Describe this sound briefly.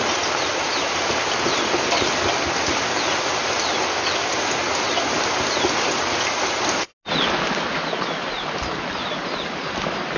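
Steady rain falling, an even hiss with many small scattered drop clicks.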